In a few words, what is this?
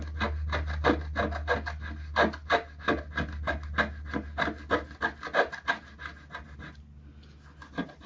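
scratch stylus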